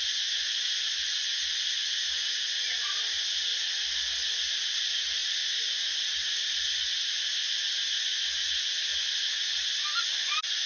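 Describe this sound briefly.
Steady outdoor insect chorus, a continuous high-pitched buzzing drone.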